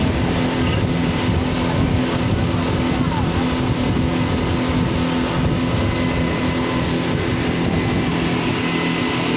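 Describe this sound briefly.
Speedboat under way at speed: a steady engine drone with several held tones over the continuous rush of water along the hull.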